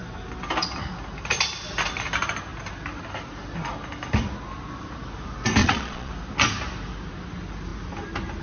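A few sharp metallic clanks and knocks over a steady low rumble, the loudest a little past halfway through.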